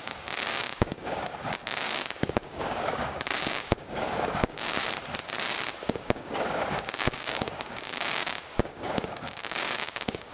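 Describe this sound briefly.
A fireworks display.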